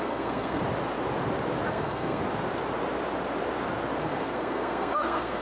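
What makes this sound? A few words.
bird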